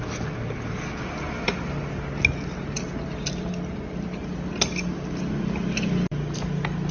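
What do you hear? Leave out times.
Baby monkey eating, with scattered wet smacking and clicking mouth sounds over a steady low hum.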